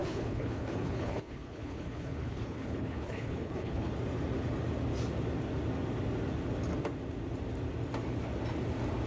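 Steady low drone of rooftop package air-conditioning machinery running, with a few light clicks of a screwdriver on metal.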